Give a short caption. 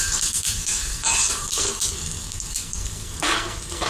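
Oil sizzling in a kadai as a tempering of chillies and asafoetida powder fries, with a perforated metal ladle scraping and tapping the pan now and then.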